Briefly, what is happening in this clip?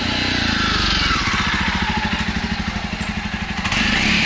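Stock Jawa Perak bobber with its single-cylinder DOHC engine and factory exhaust, riding and revving. Its pitch rises under throttle and falls back again and again.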